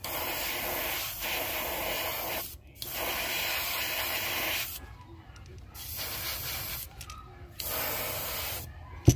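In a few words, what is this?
airbrush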